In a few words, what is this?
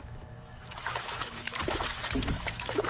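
fish splashing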